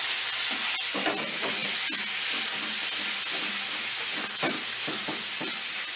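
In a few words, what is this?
frying meat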